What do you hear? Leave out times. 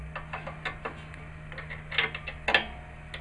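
Metal hand tool clicking and ticking against the carburetor's fittings as it is being unbolted from the go-kart's small engine.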